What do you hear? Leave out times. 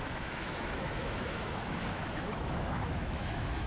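Wind buffeting the microphone over surf washing against the jetty, a steady, loud rush heavy in the low end.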